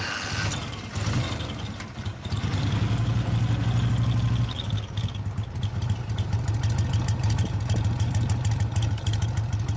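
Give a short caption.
1959 Harley-Davidson FLH Panhead's 74 cubic inch V-twin kick-started, catching at once with a loud, lumpy rumble.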